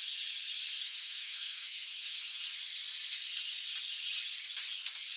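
Hot-air styling brush blowing steadily, an even airy hiss, with a couple of faint clicks near the end.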